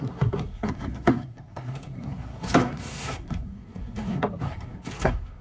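Scattered clicks, knocks and rubbing as a fuel pump assembly's metal flange plate is handled and worked into the fuel tank opening, with a sharper knock about two and a half seconds in followed by a brief scrape.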